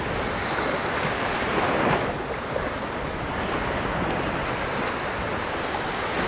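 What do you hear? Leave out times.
Small waves lapping and washing up on a sandy beach.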